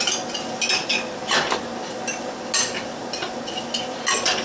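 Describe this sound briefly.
Wire whisk clicking and scraping against a ceramic bowl while mixing a cheese stuffing: scattered irregular clicks.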